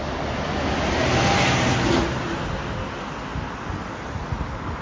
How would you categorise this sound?
Soundscapes > Urban